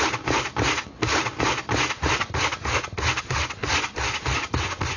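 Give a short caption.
Camera handling noise: something rubbing hard against the camera right at its microphone.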